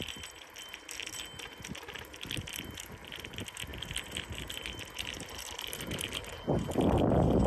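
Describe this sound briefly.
Bicycle rolling over a rough, cracked paved path, the bike rattling and ticking as it jolts along.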